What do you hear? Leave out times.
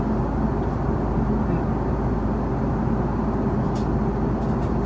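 Steady in-flight cabin noise of an Airbus A330-300: constant engine and airflow noise at an even level, with a few faint ticks here and there.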